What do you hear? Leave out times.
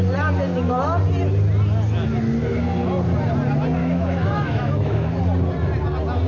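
People talking over a steady low hum from an idling engine.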